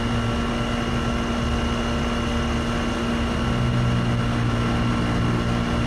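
A steady mechanical hum with several fixed tones over a light hiss, and a low rumble that swells about three and a half seconds in and fades near the end.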